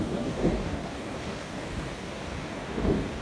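Wind buffeting the microphone outdoors, heard as a low rumble over a steady hiss, with two brief stronger gusts, about half a second in and near the end.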